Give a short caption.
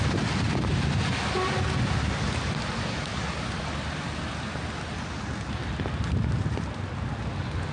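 Wind buffeting the microphone over a low city-traffic rumble.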